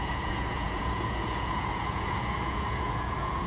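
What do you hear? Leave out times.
Sotetsu 20000 series electric train heard from inside the car while running at speed: a steady whine from its Hitachi hybrid SiC VVVF inverter and traction motors, holding at nearly one pitch, over a continuous low rumble of wheels on rail.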